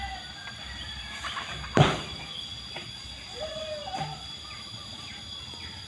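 A single sharp knock about one and a half seconds in, over a steady high-pitched drone, with two short faint animal calls, one near the start and one about three and a half seconds in.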